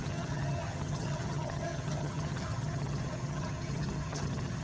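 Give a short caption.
Onlookers talking indistinctly over a steady low rumble.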